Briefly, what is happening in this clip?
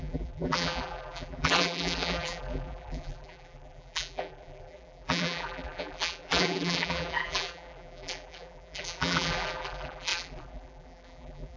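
Gunfire on a shooting range.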